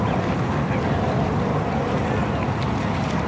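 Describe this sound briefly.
Steady low outdoor rumble picked up by a camcorder microphone, with faint distant voices now and then.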